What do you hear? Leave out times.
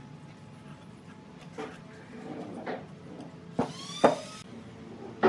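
Wooden blocks being handled on a wooden workbench: a string of knocks and clunks.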